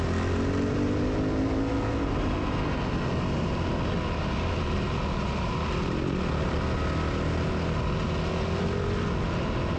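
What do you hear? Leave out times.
Trail dirt bike engine under way on a gravel forest track, its pitch rising and falling several times as the rider accelerates and eases off, over a steady rush of wind and road noise.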